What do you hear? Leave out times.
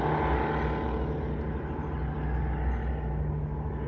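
Distant steady drone of a Kitfox light aircraft's engine and propeller, slowly fading as the plane flies farther off.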